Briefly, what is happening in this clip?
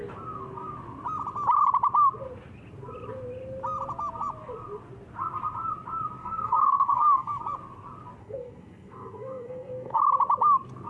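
Zebra dove (perkutut) cooing.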